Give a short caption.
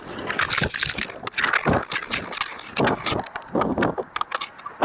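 Wind buffeting a small onboard rocket camera's microphone as the model rocket tips over at its peak and starts down.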